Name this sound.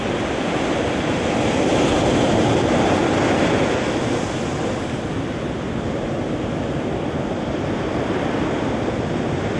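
ocean waves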